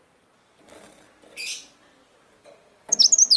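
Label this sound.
songbird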